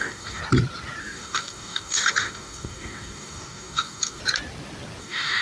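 Mostly near silence, with a few faint, scattered clicks from car jumper cables and their clamps being handled. The loudest click comes about two seconds in.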